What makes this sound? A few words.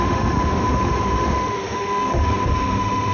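ice machine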